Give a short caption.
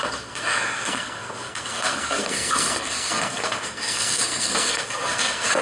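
A white paperboard lens box being opened by hand: its flaps and tabs scraping and rustling, with a few sharp taps and clicks.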